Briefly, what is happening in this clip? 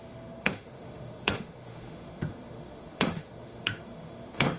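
Light hammer taps on a metal bar, about nine sharp metallic strikes spaced unevenly, some in quick pairs. They drive the Blackfeather operating rod guide along the rifle barrel to bring it into alignment.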